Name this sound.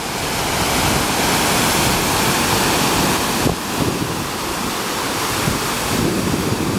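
ocean waves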